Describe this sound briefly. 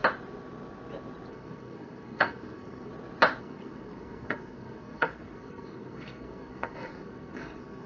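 Kitchen knife chopping an onion on a cutting board.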